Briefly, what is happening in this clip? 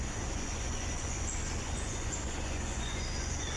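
Forest ambience: a steady high-pitched insect drone with scattered bird chirps.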